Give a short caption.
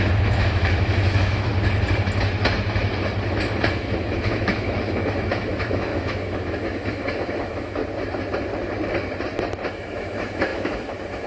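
A train running away from the listener: its rolling rumble fades steadily.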